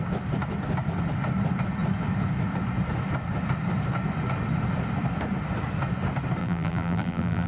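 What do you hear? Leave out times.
Steam locomotive working hard past.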